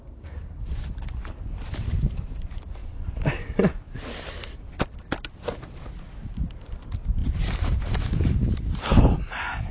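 Irregular knocks, scuffs and rustling of a person climbing up onto a garden wall, with a short burst of rustling about halfway through.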